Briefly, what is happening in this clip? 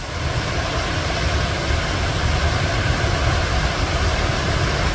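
Victoria Falls on the Zambezi: the steady rushing of a huge waterfall, a deep rumble under a hiss.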